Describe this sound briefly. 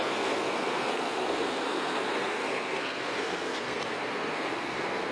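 Steady rushing of river water over rapids, an even, unbroken noise.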